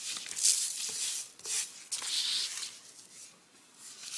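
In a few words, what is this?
paper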